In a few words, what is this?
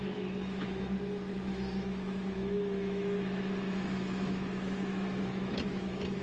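skid steer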